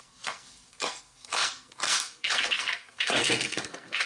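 Small plastic dropper bottles of UV resin being handled and set down out of a clear plastic box: a run of separate clicks and knocks about twice a second, then a longer, louder stretch of clatter near the end.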